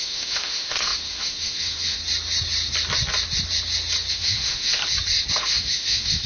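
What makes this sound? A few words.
cricket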